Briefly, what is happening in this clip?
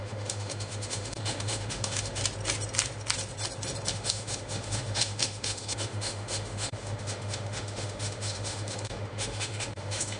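A knife scraping the scales off a whole European sea bass.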